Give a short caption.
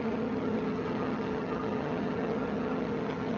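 Steady industrial machinery hum in a steel plant, a constant drone with a low tone and its octave over a wash of noise.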